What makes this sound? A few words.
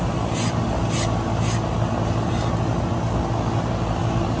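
paint brush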